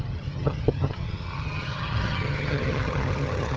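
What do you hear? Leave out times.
Radio-controlled model helicopter flying overhead.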